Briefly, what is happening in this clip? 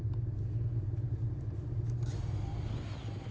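Snowmobile engines idling with a steady low hum, with occasional sharp clicks.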